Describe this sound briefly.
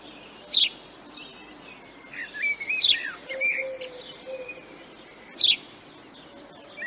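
Small songbirds chirping.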